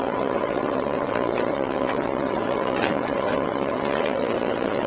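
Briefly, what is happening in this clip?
Diesel engines of a JCB 3DX backhoe loader and a tractor running steadily at a constant speed while the backhoe digs and loads soil, with a few faint knocks.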